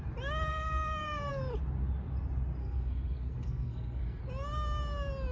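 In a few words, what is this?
cat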